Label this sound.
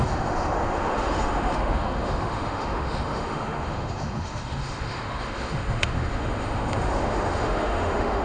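ambient noise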